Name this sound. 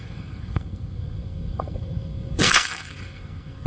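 rifle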